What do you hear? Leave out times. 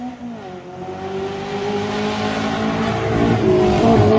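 Rally Maruti Gypsy 4x4s running flat out on a gravel stage.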